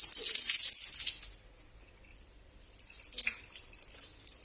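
Water running from a tap and splashing onto a hard tiled floor, loud at first and dropping to a faint trickle about one and a half seconds in, with a few small wet ticks as a bar of soap is rubbed between hands.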